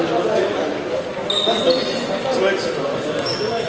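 Futsal in a large echoing sports hall: indistinct players' voices, a few ball knocks, and short high squeaks of sneakers on the wooden floor about halfway through and near the end.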